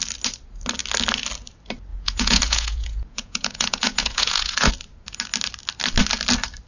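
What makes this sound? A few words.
clay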